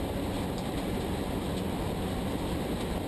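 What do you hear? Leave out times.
Porsche 944 Spec race car's 2.5-litre inline-four heard from inside the cockpit. It runs flat out down the oval, holding a steady, unchanging note under heavy wind and road noise.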